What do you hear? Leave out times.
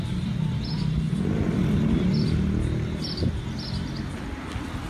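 Street ambience: a car drives past.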